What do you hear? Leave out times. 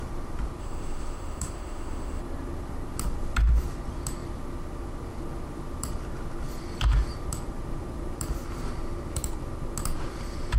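Irregular, scattered clicks of a computer mouse and keyboard, about a dozen in all, a few of them heavier thuds.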